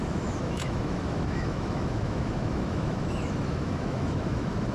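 Steady wind rumble on the microphone mixed with water rushing along a moving kayak's hull, with a short click about a second in and a few faint bird chirps.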